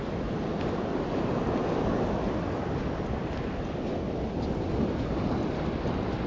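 Ocean surf breaking and washing up a sandy beach, with wind rumbling on the microphone.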